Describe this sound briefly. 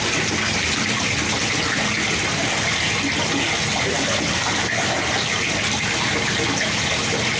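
Steady rush of running water in an indoor fish pond, the pond's filtration system circulating water through its PVC plumbing.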